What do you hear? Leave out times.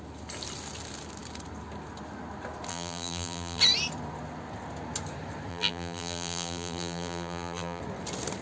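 Zebra finches bathing in a shallow water dish: runs of rapid splashing and wing-fluttering, with a few short chirping calls.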